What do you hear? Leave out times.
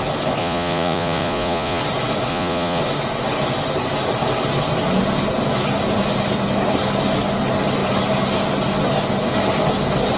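LG front-loading washer-dryer filling with water for the wash: a steady rush of water through the inlet into the drum, with a low hum that rises in pitch a few times as the drum turns.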